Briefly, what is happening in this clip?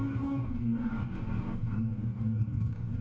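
Rally car engine heard from inside the cockpit, pulling away from the stage start and driven hard through the gears: its pitch climbs under full throttle and drops back at each gear change, again and again.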